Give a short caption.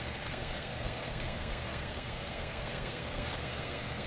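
Hands pressing and scraping loose substrate in a clear plastic enclosure.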